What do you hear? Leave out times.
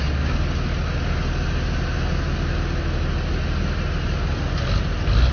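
Diesel engines of heavy earthmoving machines, a Komatsu D20P-6 bulldozer and a dump truck, running steadily with a deep drone that swells and eases as they work.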